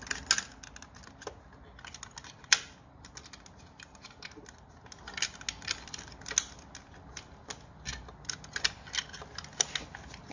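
Irregular small clicks and taps of hard plastic being handled and pushed into place over a mini fridge compressor's relay terminals, with one sharper click about two and a half seconds in.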